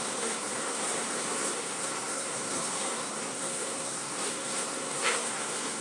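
Steady, high-pitched buzzing background noise, with one short click about five and a half seconds in.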